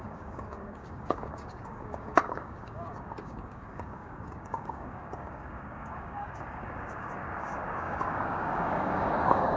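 Pickleball paddles hitting a plastic ball: a few sharp, separate pops, the loudest about two and a half seconds in, with faint voices under them. A broad wash of noise swells over the last few seconds.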